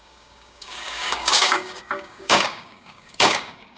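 Saiga 12 semi-automatic 12-gauge shotgun firing low-brass shells at clay targets: two sharp shots about a second apart in the second half, each with a short echo. A rougher, longer bang comes about a second before them.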